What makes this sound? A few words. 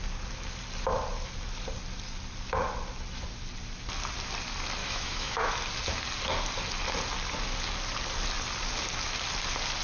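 frying pan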